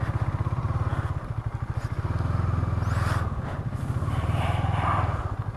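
KTM Duke 250's single-cylinder engine running steadily with an even beat as the motorcycle is ridden. The note swells a little about two seconds in and again near the end.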